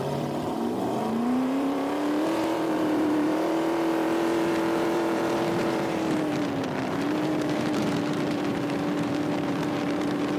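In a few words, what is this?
boat engine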